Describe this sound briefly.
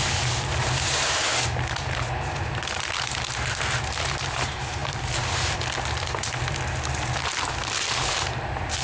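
Heavy paper sack of grout being handled, its paper crinkling and rustling in irregular spells, over a steady low rumble.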